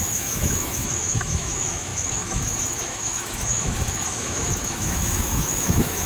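Night-time insect chorus: a steady high trill, faint, over a soft low rumble.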